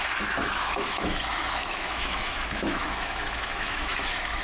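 Lamb and onion puree sizzling steadily in hot oil in a saute pan while being stirred with a wooden spoon, with a few short knocks of the spoon against the pan.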